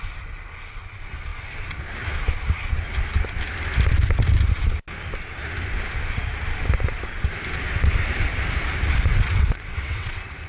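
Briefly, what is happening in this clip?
Skis hissing and scraping over firm snow during a fast descent, with wind buffeting the microphone.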